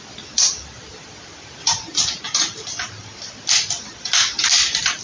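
Light clicks and taps of wooden toy train track and a toy station being handled and fitted together: a single click, then two quick flurries of taps.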